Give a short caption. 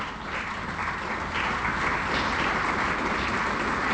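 Audience applause.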